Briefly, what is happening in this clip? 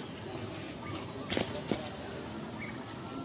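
Steady high-pitched insect chorus.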